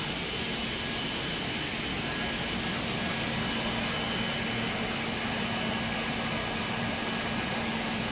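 Coffee bean processing machinery running steadily: a loud, even mechanical din with a constant low hum and faint high whines, as beans pour through the machines.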